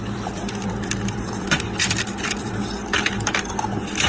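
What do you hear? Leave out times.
Close-miked biting and chewing of lump charcoal chunks.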